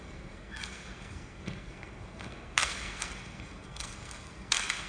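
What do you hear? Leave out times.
Sharp cracks and thuds from an armed drill platoon's rifle and boot work on a hard floor, about ten at irregular intervals.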